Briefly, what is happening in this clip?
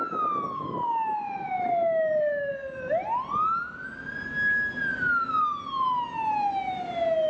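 Fire engine siren on wail: five cycles, each climbing quickly, holding briefly at the top.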